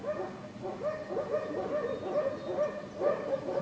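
A dog giving rapid, high-pitched excited yelps, several a second, in runs with short breaks.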